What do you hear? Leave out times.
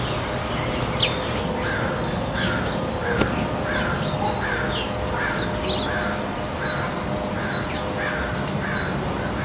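Birds calling.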